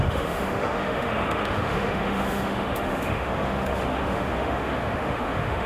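Steady outdoor background noise with faint bird chirps over it, and a brief gust of wind on the microphone at the very start.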